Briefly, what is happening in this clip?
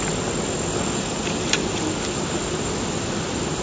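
Steady high-pitched insect drone over a low outdoor rumble.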